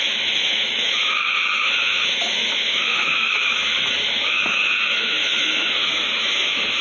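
A chorus of frogs calling at night: a steady trilling din with louder individual calls standing out every second or so.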